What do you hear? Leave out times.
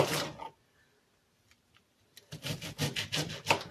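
Kitchen knife slicing Brussels sprouts in half against a cutting board, in two bouts of quick cuts and scrapes.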